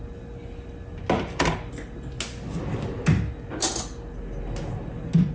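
Kitchen utensils and dishes being handled on a counter: about six sharp clinks and knocks at uneven intervals, the loudest about a second in and another near the end.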